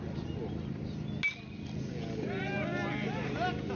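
A metal baseball bat hits a pitched ball once about one and a half seconds in: a single sharp ping with a short ring. Shouting voices follow.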